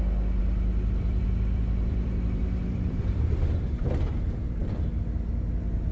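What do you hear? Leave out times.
Scania Visionaire double-decker bus driving, its engine rumbling steadily as heard from inside the upper deck. The engine note holds steady.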